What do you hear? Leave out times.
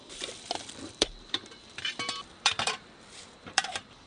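Noodles being boiled and drained: stainless-steel pots, a wire-mesh strainer and metal bowls knock and clatter, with water sloshing and splashing. The noodles are scooped from the boiling water, drained and portioned into bowls. The clatter comes in short sharp knocks.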